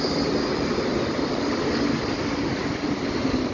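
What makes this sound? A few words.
tram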